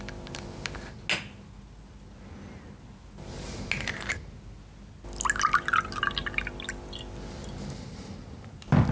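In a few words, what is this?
liquid pouring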